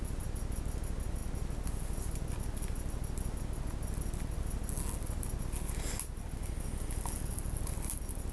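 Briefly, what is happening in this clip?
Plastic shrink-wrap on a Blu-ray case crinkling and tearing as it is peeled open, with scattered clicks from handling the case.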